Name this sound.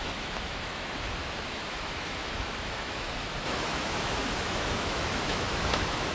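waterfall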